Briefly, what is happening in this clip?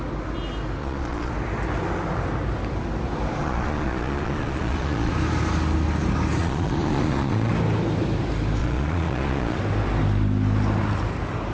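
Motor vehicle traffic: a steady, loud engine and road rumble, with a couple of brief horn toots.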